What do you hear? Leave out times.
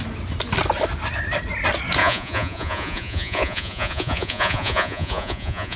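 A dog panting and whining in excitement as it jumps at a tree after a squirrel. Many short sharp knocks and thumps run through it.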